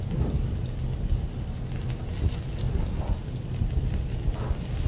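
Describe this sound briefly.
Wagyu steak, onion slices and shiitake mushrooms sizzling on a wire grill over a tabletop charcoal brazier, a steady hiss full of small crackles and pops.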